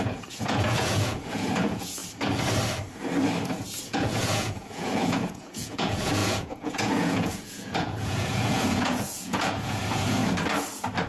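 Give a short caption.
Sewer inspection camera's push cable being pulled back out of the drain line: an irregular run of clicks and knocks over a rattling, scraping noise.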